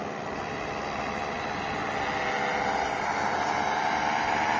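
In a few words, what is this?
paramotor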